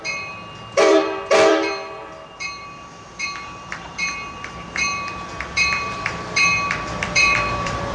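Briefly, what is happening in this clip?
Amtrak bi-level cab car's horn giving two short blasts, the usual signal that the train is about to move off.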